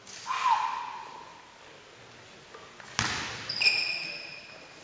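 A basketball bounced twice on a wooden gym floor at the free-throw line, about three and four seconds in, each bounce followed by a short ringing ping. A brief squeak comes just before, near the start.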